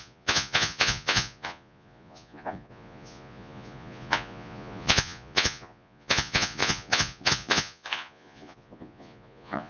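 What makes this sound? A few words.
clicks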